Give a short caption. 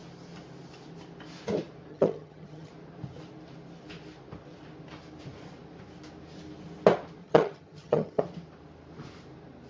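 Wooden rolling pin rolling out a sheet of yeast dough on a floured worktop.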